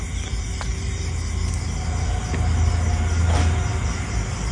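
Night-time outdoor ambience: insects chirring steadily in the background over a steady low rumble, which grows a little louder about halfway through, with a faint click or two.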